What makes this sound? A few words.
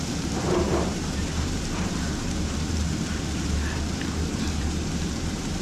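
ambient noise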